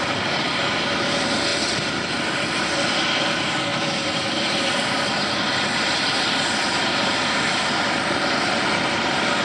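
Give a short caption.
Steady mechanical drone of a sand compaction pile vessel's machinery running while it works, with faint steady tones in the noise and no sudden knocks.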